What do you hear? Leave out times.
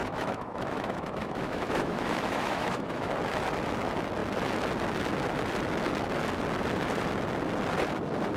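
Steady wind buffeting the microphone over the continuous rush of a moving boat on choppy water.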